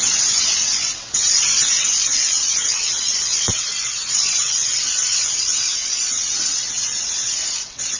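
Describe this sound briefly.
Aerosol spray can hissing as it sprays.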